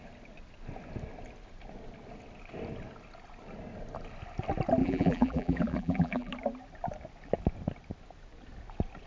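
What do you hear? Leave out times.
Muffled underwater sound of a freediver moving through a lake.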